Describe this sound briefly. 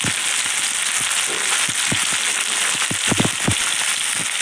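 Chopped red onions sizzling in hot oil in a wok.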